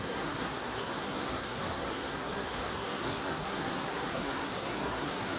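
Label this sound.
river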